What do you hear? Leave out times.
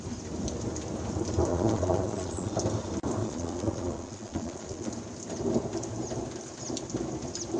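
Heavy downpour of a thunderstorm, rain hissing steadily with close drops tapping, while thunder rumbles repeatedly in several long swells.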